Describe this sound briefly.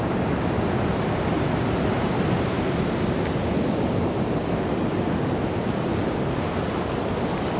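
Small ocean waves breaking and washing up a sandy shore.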